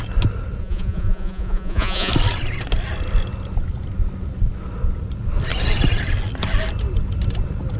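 Spinning fishing reel being cranked under the load of a large bat ray on the line, with two bursts of gear and line noise of about a second and a half each and a few sharp clicks. A steady low rumble of wind on the microphone runs underneath.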